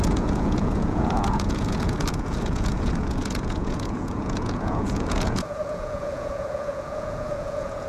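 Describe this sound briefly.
Heavy rumble of tornado wind buffeting a vehicle, with rain and small debris ticking against the windshield and body.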